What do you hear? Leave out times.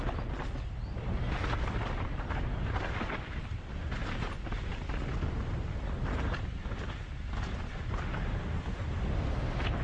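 Downhill mountain bike ridden fast over a dirt trail: wind buffeting the helmet camera's microphone with a heavy rumble, and tyres and frame clattering over ruts and roots in frequent knocks.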